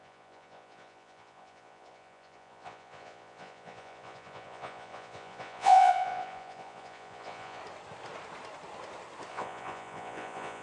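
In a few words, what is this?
steam train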